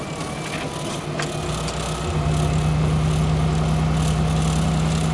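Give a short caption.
Truck's diesel engine running on the move, heard from inside the cab, with tyre noise and rattles.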